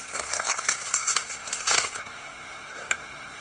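Packaging of a small miniature being opened by hand: a run of quick crackling and rustling for about two and a half seconds, then quieter, with a single small click shortly before the end.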